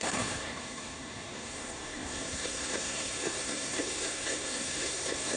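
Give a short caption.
Vegetables sizzling steadily in a stainless steel saucepan.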